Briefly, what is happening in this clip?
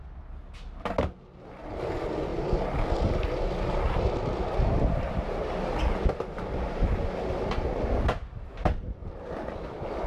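Skateboard wheels rolling on a concrete sidewalk.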